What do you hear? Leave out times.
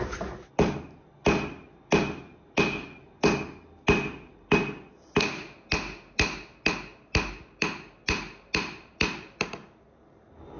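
A power hammer pounding a red-hot length of steel wire rope, a fast, heavy run of blows over a low rumble, as the cable strands are forged together for a knife.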